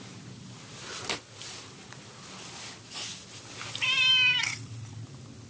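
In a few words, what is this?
cat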